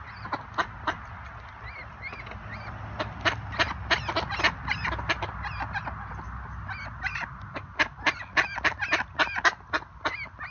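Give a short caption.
Domestic ducks quacking.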